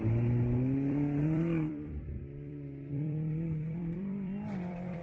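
Off-road SUV engine revving under load as the vehicle climbs over a dirt berm. The pitch rises for about two seconds and drops off, then rises and holds again from about three seconds in.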